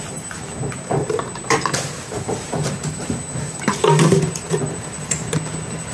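Plastic bottles of dishwash liquid knocking and rattling as they are handled and set down on a wooden table, with a low hum underneath. The loudest knocks come about two seconds in and again about four seconds in.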